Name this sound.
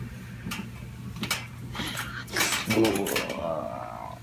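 ride mechanism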